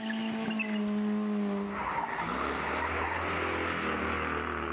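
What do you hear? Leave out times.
Small rally cars' engines on a wet tarmac test.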